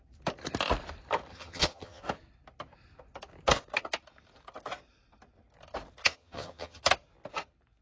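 Plastic casing of a broken game console clicking and snapping as it is pried apart by hand: irregular sharp clicks of the case's plastic, the loudest about three seconds in and near the end.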